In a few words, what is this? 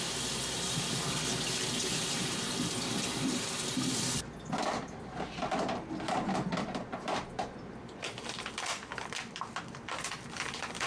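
faucet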